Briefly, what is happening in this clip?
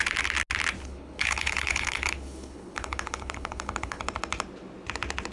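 Typing on an Epomaker Minicat64 mechanical keyboard with a stacked acrylic case, stock Drop Holy Panda tactile switches, XDA PBT keycaps, a two-layer tape mod and stabilizers lubed with dielectric grease.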